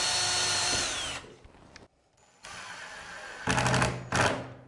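Ryobi cordless driver driving a screw through a bump stop into a metal sliding-door track. It runs for about a second and a half with a high whine that drops as it stops, then runs again after a short pause, louder near the end.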